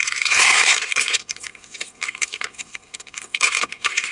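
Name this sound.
sewing machine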